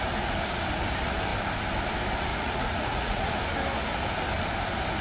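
Steady rushing and splashing of a fountain's water jets falling back into the basin.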